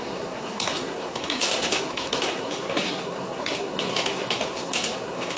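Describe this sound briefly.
Typing on a slim computer keyboard.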